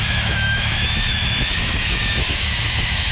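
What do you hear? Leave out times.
Pipe-facing (milling) tool of a plastic-pipe butt-fusion welder running steadily: a low motor hum with a high whine that wavers slightly in pitch.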